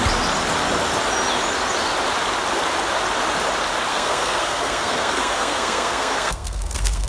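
A stream of running water rushing steadily, stopping abruptly about six and a half seconds in.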